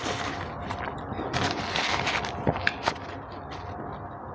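Paper tissue rustling and crumpling in the hand, loudest about two seconds in, followed by three quick clicks about three seconds in.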